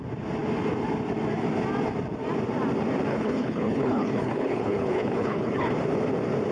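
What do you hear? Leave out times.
School bus engine running at idle, a steady drone with a constant hum.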